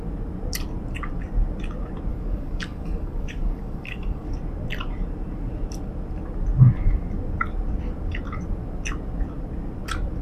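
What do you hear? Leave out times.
Close-miked chewing of Big League Chew bubblegum.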